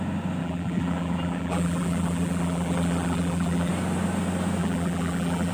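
Mini rice combine harvester's engine running steadily while its unloading auger empties grain into a trolley, with a higher hiss joining in about one and a half seconds in.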